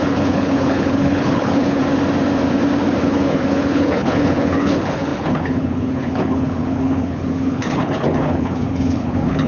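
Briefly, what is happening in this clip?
Tracked excavator's diesel engine and hydraulics running steadily with a constant drone.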